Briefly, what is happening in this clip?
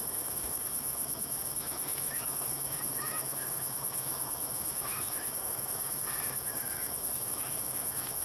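Crickets trilling: a continuous, rapidly pulsing high-pitched chorus.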